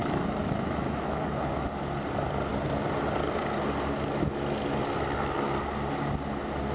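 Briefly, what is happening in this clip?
AgustaWestland AW109 twin-turbine helicopter lifting off from the pad and climbing away, its rotor and turbines running with a steady drone.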